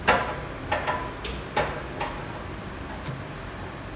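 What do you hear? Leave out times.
Scattered clicks and knocks as the shelves and fittings inside an open steel safe are handled and set in place.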